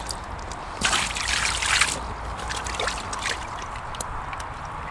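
Water splashing and dripping as a freshly caught common carp is handled in a wet landing net on the bank: a burst of splashing about half a second in that lasts about a second, then scattered small taps and clicks, over a low steady rumble.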